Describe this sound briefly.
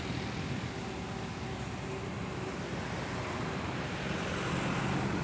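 Caterpillar 320D tracked excavator's diesel engine running steadily as the machine slews and lowers its boom into a roadside ditch, with road traffic swelling past several times.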